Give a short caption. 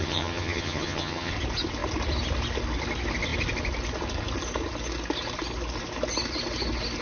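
A flock of finches chirping and twittering.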